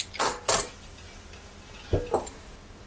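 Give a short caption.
Light metallic clinks and knocks as the bare aluminium barrel and lip of a three-piece wheel are handled.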